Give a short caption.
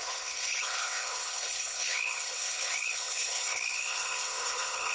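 Metal clicks and scraping as the cap is worked loose from a creosote-stuck stovepipe flue.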